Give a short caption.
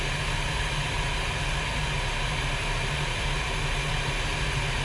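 Steady roar of jet engine and airflow noise inside a fighter jet's cockpit in flight.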